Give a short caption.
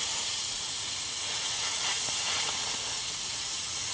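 Tenya NBC-288 multifunction welder's plasma cutter cutting through 2 mm steel plate: a loud, steady hiss of the plasma arc and compressed-air jet, unbroken throughout.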